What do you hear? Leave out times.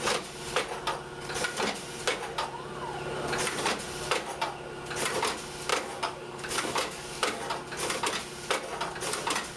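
Frozen-fish cutting machine running, its guillotine blade chopping down again and again through a frozen salmon as the conveyor feeds it in, giving a long run of sharp knocks over a steady machine hum.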